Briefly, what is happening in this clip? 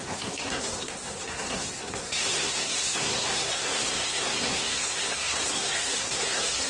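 Chopped onion and chilies sizzling in hot oil in a wok over a wood fire.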